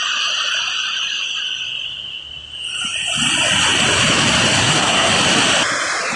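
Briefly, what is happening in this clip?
Small waves breaking and washing up a sandy beach.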